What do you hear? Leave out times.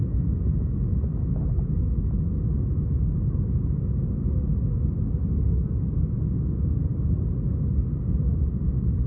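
Cabin noise of an Airbus A321 on its descent towards landing, heard from a window seat over the wing: a steady low rumble of engines and airflow.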